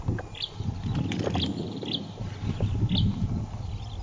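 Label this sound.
fishing cast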